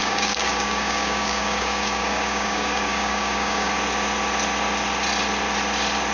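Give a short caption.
Engine of a catenary maintenance machine running steadily at idle.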